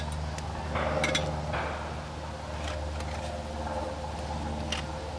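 Stainless steel camping pot and lid being handled over a camp stove: a few sharp metal clinks and taps and a short scrape about a second in, over a steady low hum.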